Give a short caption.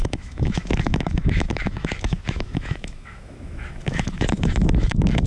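Rapid clicking, rattling and rubbing from a GoPro Hero 5 jostling in a loose dog harness, over a low rumble of wind and handling noise on the camera's microphone.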